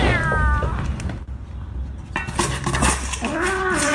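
A cat meows with a falling call at the start. From about two seconds in, a stainless-steel food bowl clatters and rattles on a tiled floor as it tips over, with more cat calls mixed in near the end.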